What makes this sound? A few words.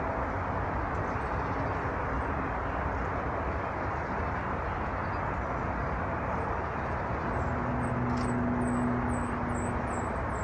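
bird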